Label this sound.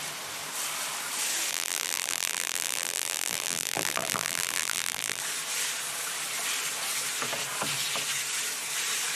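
hose spray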